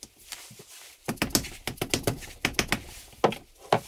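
A quick, irregular run of clicks, taps and knocks from hands handling small metal engine parts and the camera being moved. The knocks are densest in the middle, with two sharper knocks near the end.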